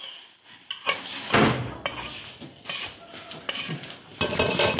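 Metal spoon scraping and knocking against a steel pan while thick sauce is scraped out into a pot. A sharp clank about one and a half seconds in is the loudest, and a quick run of scrapes and clinks comes near the end.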